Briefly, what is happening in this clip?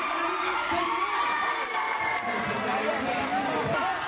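Crowd of spectators shouting and cheering at a basketball game, many voices overlapping.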